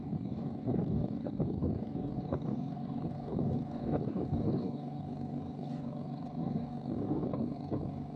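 BMW M3 Competition's S55 twin-turbo inline-six idling through a performance exhaust: a steady burble broken by irregular short pops and crackles.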